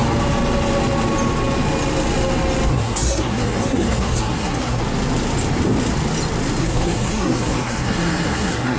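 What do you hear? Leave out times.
Running sound inside a Seoul Metro Line 4 4000-series train with Mitsubishi GTO VVVF drive. Over the rumble of the running train.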